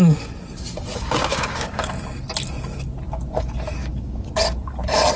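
A short falling "mmm" of enjoyment, then faint, scattered mouth noises of chewing food and sipping a drink through a straw.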